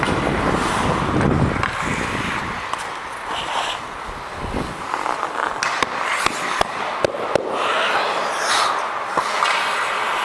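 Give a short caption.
Ice hockey play on the rink: skate blades scraping the ice and sticks and puck clacking, over a steady hiss.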